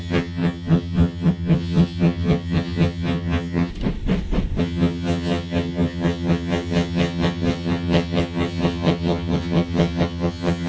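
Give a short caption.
LMS Ivatt 2MT 2-6-0 two-cylinder steam locomotive working a freight train, its exhaust beating rapidly and evenly from the chimney.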